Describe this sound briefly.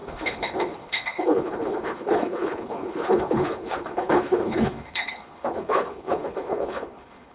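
Brushes and drawing tools rubbing and scratching over canvas and paper in irregular strokes, with a few sharp ticks among them.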